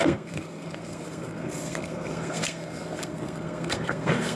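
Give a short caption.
Cardboard box and plastic packaging handled by hand: scattered taps, scrapes and rustles.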